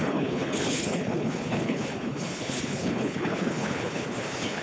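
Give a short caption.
Freight train of autorack cars rolling past close by.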